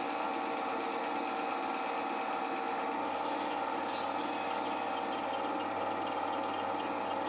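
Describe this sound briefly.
Bandsaw running with a steady hum while its blade cuts through a thick block of wood; the hiss of the cut comes and goes as the piece is fed and turned.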